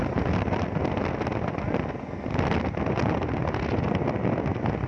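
Speedboat running at speed on a river: a steady rush of motor, water spray against the hull and wind on the microphone, with brief slaps as the hull meets the water.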